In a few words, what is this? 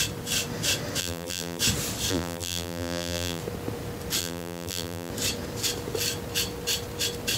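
knife scraping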